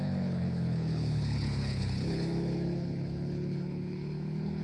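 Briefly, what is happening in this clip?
Several motorcycle engines, one after another, accelerating and easing off through tight bends, their pitch rising and falling with the revs.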